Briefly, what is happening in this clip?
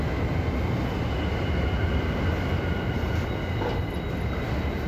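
Subway train running: a steady rumble of wheels on rail with a steady high-pitched whine over it.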